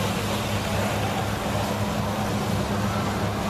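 Sauce and noodles sizzling steadily on a hot iron plate over a lit gas ring (sizzling mee), with a steady low hum underneath.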